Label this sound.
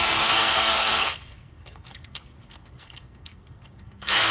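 power tool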